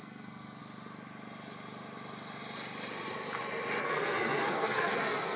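Radio-controlled model jet going past close by: a high engine whine that slowly drops in pitch, with a rush of jet noise that swells about two seconds in, is loudest for the next couple of seconds, then fades as it moves away.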